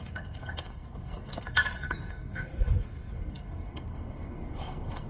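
Light metallic clinks and taps of steel flat bars and a bolt as a homemade valve-spring compressor is moved and fitted on a cylinder head. A sharper clink comes about one and a half seconds in, and a dull knock a second later.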